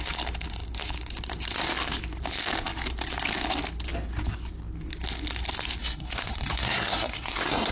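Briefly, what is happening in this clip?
Diamond Kings baseball card packs being opened by hand: the wrappers crinkle again and again, with irregular tearing as they are ripped open. A steady low hum sits underneath.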